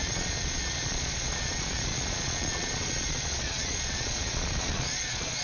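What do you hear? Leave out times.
Quadcopter drone's electric motors and propellers.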